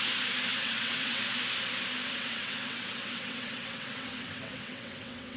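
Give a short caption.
HO scale model freight train running on a K'NEX spiral helix: a steady rushing hiss of its many metal wheelsets rolling on nickel-silver track, with a steady low hum underneath.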